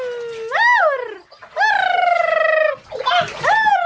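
A young child's high-pitched, wordless squeals and drawn-out calls in three bursts, the pitch rising and falling, the longest held for about a second in the middle.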